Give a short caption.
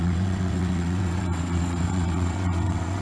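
Kubota BX25D compact tractor's three-cylinder diesel engine running steadily while it works a front-loader grapple.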